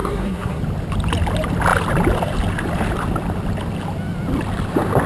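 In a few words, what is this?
kayak paddling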